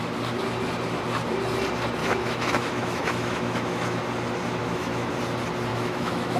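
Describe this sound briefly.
Shop towel wiping and rubbing across the cast-iron friction surface of a solid flywheel, cleaning it with brake cleaner.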